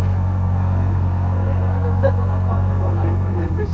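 Škoda 130 rally car's four-cylinder engine running steadily at low revs, heard from inside the cabin as the car rolls slowly; the engine note changes and turns choppier near the end.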